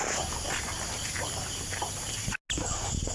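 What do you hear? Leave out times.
Outdoor yard ambience with scattered farm-animal sounds and small knocks over a steady faint high hiss.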